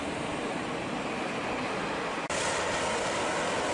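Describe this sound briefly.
Engines of narrow-body jet airliners on a runway.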